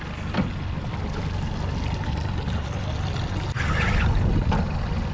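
Boat engine running low and steady at trolling speed, with water sloshing and trickling along the hull. Two sharp knocks, and a brief louder rush of water noise about four seconds in.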